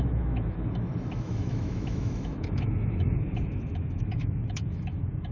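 Cabin noise of a 2014 Chevrolet Spark city car on the move: a steady low engine and road rumble, with a faint regular ticking over it.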